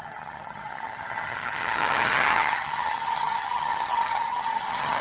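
A Great Western InterCity 125 high-speed train (Class 43 power cars with Mark 3 coaches) running through the station at speed. The rush of wheels on rail grows as it nears and is loud from about two seconds in, with a steady high tone running through it.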